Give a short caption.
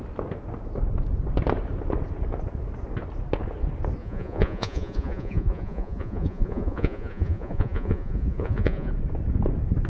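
Massed fireworks and firecrackers going off across a wide area, a dense, unbroken crackle of many distant bangs over a low rumble.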